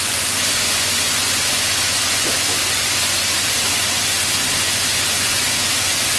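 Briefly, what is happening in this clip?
Thinly sliced pork sizzling in a hot frying pan as it is stir-fried with chopsticks: a steady frying hiss with a few sharp clicks of the chopsticks against the pan.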